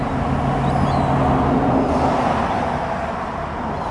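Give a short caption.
Steady urban traffic noise.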